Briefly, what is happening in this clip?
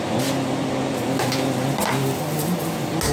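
Hands-on sushi prep at a counter: a few light clicks.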